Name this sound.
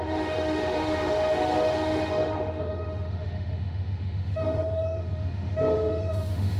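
freight train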